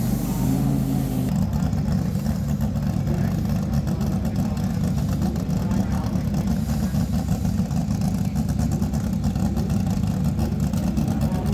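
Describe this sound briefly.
Drag-prepped Toyota Supra's 2JZ straight-six engine idling.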